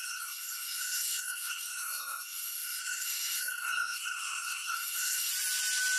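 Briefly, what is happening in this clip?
Scattered light knocks and clicks as a square and pencil are handled on a plywood board.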